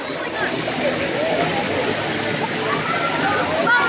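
Many people's voices chattering at once around a busy swimming pool, over a steady rush and slosh of water. One voice rises louder just before the end.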